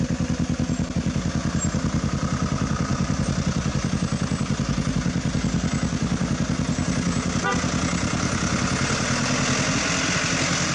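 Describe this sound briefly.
A motorcycle engine running steadily, its firing pulses even and unbroken.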